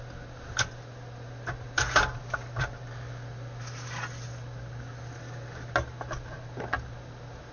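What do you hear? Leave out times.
Knocks and clicks of a record being handled and set onto the Electrohome 601 record player's turntable, over the steady low hum of its tube amplifier.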